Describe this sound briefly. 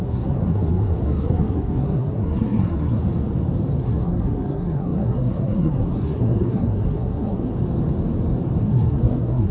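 Steady low road rumble inside a moving car's cabin: tyres rolling on a snow-covered road, with the engine under it.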